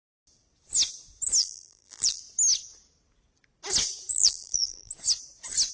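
Grey squirrel calling: about ten sharp, very high chirps, each falling quickly in pitch, in two runs with a short pause a little before the middle.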